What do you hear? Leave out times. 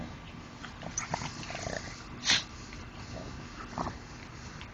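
A French bulldog and a pug at play, making faint, short dog noises scattered through.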